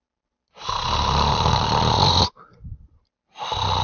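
A man snoring twice: the first snore lasts about a second and a half, the second about a second.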